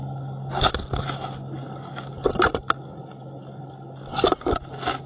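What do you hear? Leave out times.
A shark biting and chewing on an underwater camera, its teeth scraping and crunching against the housing in a string of irregular sharp clicks and scrapes.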